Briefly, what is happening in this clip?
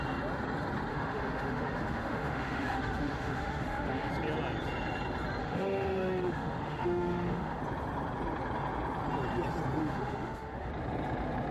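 Steady murmur of many voices in a large exhibition hall, with a constant engine-like running sound underneath.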